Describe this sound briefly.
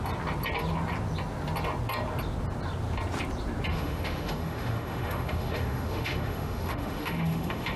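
Birds calling outdoors, with scattered sharp metal clinks and knocks from hands and bolts at the steel front bumper of a military truck, over a steady low rumble.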